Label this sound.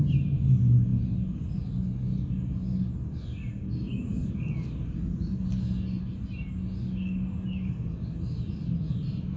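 bird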